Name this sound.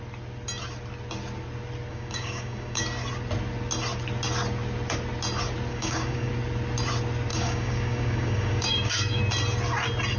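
spatula stirring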